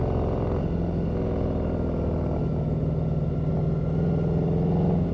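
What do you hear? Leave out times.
Harley-Davidson V-twin motorcycle engine running on the road, heard from the rider's own bike, its pitch rising and falling with the throttle.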